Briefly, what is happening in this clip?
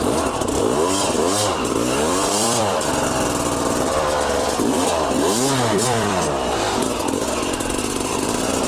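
Dirt bike engine running and being revved up and down again and again.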